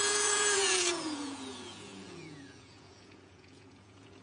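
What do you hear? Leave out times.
The high-speed trimming-cutter motor of an edge banding machine spins up and runs with a steady high whine and a loud rush as the board's edge is trimmed.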